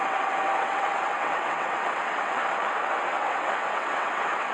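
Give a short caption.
Honda Hornet 250's inline-four engine pulling under way.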